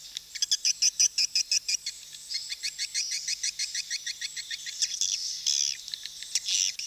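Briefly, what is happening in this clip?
Recorded swiftlet calls: a dense, continuous twittering of rapid chirps, the lure call played in swiftlet houses to draw swiftlets in to roost and nest.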